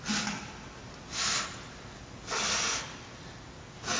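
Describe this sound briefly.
Someone blowing at a candle flame to put it out.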